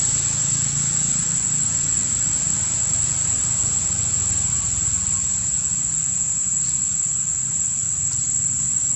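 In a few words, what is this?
insect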